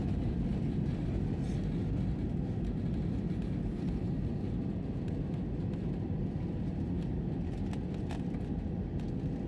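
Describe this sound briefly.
Airbus A320 cabin noise on the landing rollout: a loud, dense low rumble from the engines and the wheels on the runway that slowly eases as the airliner decelerates, with a few light clicks.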